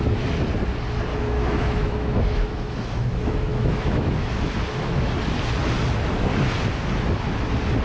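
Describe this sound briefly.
Wind buffeting the microphone over water rushing and splashing along the hull of a boat running through choppy water.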